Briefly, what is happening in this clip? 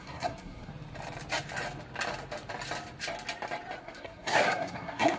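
Dog eating from a steel bowl: a rapid run of short clicking, smacking mouth sounds.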